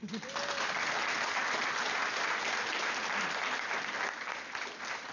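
Audience applauding: clapping that rises quickly to a steady, dense round and eases slightly near the end.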